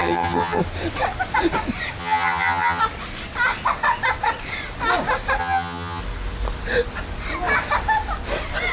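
Children laughing and shrieking in quick high bursts, with bits of excited chatter.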